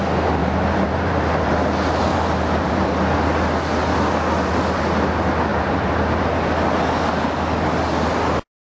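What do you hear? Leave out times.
Steady road traffic noise: a constant low hum under a rushing wash.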